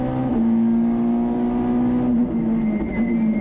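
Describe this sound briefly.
Peugeot 106 rally car's four-cylinder engine heard from inside the cockpit, driven hard on a stage. The engine note climbs in pitch through each gear and drops sharply at every shift, several times over, with brief dips where it lifts for bends.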